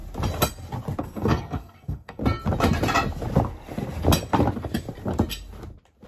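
Cardboard packaging rustling while white metal clothing-rack tubes are pulled out of their box, knocking and clinking irregularly against each other and the cardboard.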